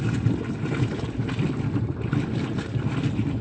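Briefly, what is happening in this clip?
Brastemp Vantage top-load HE washer in its wash cycle.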